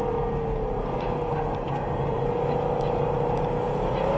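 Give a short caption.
Car driving, heard from inside: a steady low rumble of road and wind noise.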